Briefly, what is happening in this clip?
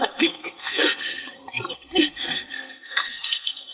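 Metal clinking and rattling of soldiers' armour and weapons as they seize a man.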